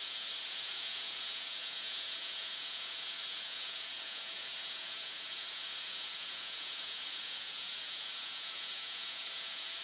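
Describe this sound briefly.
Steady hiss of the air blow on a diamond-coated R3 ball end mill as it mills a pocket into 90 HRA cemented carbide at 20,000 rpm, with a faint steady whine beneath the hiss.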